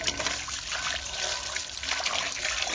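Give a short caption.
Tap water running into a stainless steel bowl, trickling and splashing as the bowl is rinsed.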